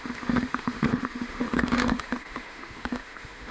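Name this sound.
waterfall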